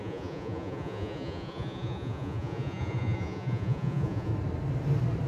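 A steady low rumble, with faint squeaks of a marker writing on a whiteboard in the middle.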